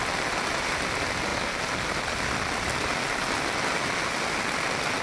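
Steady rushing of water, an even hiss with no distinct drops or splashes, cutting off sharply near the end.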